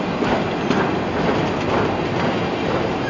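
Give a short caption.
Container freight cars rolling past on steel rails with a steady rumble of wheels on track.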